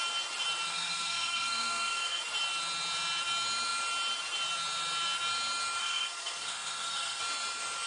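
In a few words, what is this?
router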